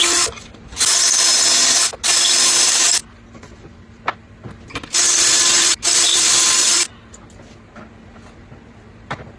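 Cordless drill spinning a stepped bit through a pocket-hole jig's guide into a board. It runs in short bursts of about a second, mostly two close together, with pauses between. A few light clicks follow once the drilling stops.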